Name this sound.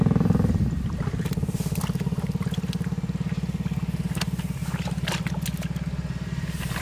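engine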